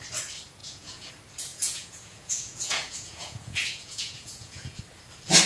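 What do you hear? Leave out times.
A dog searching by scent, sniffing in short, faint bursts.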